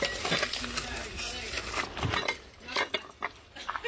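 Household items being handled: several sharp clinks and knocks of dishes and ceramic or glass objects being moved, with faint voices in the background.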